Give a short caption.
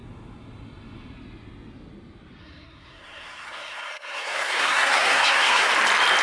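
A large audience applauding.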